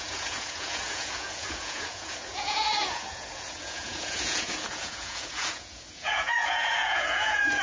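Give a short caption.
Chickens calling now and then, a rooster crowing among them.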